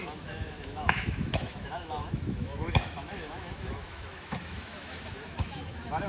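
A volleyball being struck by players' hands and forearms during a beach rally: several sharp slaps a second or more apart, the loudest about halfway through.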